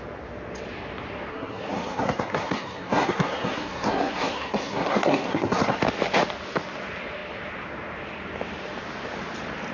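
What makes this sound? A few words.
footsteps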